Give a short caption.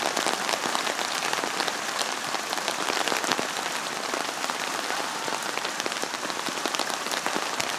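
Steady rain falling, with the fine ticks of many drops striking close by.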